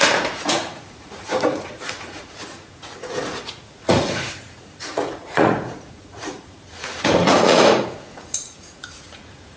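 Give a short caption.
Scattered clicks, knocks and scrapes of a clamp and a small wooden block being handled and fitted onto a foam cockpit-rim mold.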